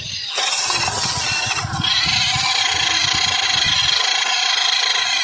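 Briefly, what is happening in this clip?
Small electric motors and gearboxes of model tractors whirring under load as their wheels spin in the dirt during a tug-of-war pull.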